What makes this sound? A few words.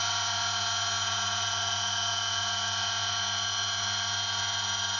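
friction test rig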